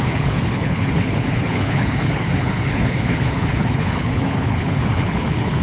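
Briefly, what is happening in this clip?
Trains rolling through the station with a steady low rumble.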